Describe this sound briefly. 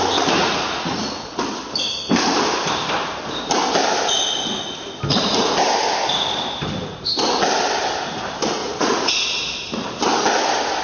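Squash rally.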